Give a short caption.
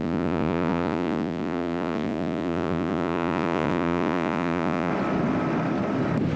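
Outboard motor of a small aluminium boat running steadily underway, with wind noise on the microphone.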